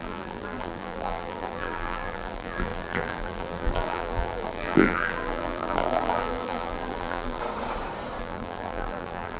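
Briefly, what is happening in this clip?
Pedestrian-street ambience: footsteps and scattered voices over a steady high-pitched whine.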